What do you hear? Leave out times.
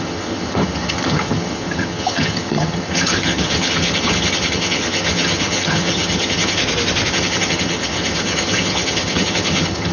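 Glass-fibre cleaning pen scratching in quick short strokes across the oxidised leads of a component on a circuit board.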